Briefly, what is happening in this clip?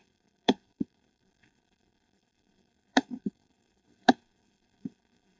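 Computer mouse clicking.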